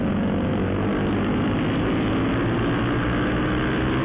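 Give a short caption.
Motorcycle engine running under way, its pitch dropping and climbing again a few times with throttle and gear changes, over a steady rush of wind and road noise.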